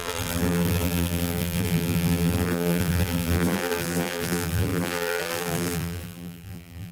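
Car engine revved about four times in quick succession, its pitch rising and falling with each blip, then dropping back to a quieter steady idle.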